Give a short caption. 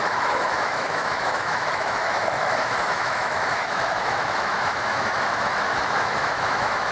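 Lionel O-gauge electric model trains running on three-rail metal track: a steady rolling clatter of metal wheels on the rails.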